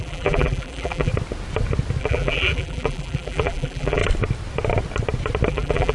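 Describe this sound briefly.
Footsteps through leaf litter on a forest trail: irregular crackling and rustling of leaves underfoot.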